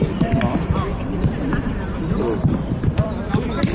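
Football players' running footsteps and ball kicks on artificial turf: a scatter of short thuds and knocks, the sharpest about two and a half seconds in and again near the end.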